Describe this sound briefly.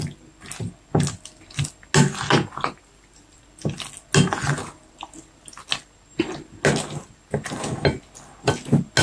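Fork stirring a thin gram-flour batter in a glass bowl: irregular wet squelches with sharp clicks of the fork against the glass.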